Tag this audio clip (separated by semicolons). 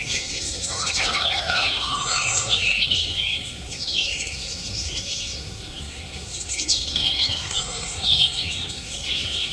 crows; field-recording; birdsong; pigeons; morning; farm; roosters; sunrise; woodpeaker; coutryside; birds; nature